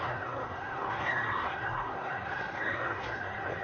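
Birds chirping in the background: a steady run of short, repeated notes that slide in pitch.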